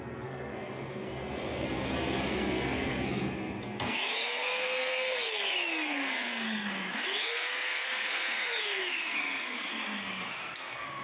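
Hitachi vacuum cleaner motor running with a loud whir, then twice spinning up to a high whine and winding down with a slowly falling pitch as it is switched on and off. The motor runs now that the detached supply wire has been reconnected, so the fault is cured.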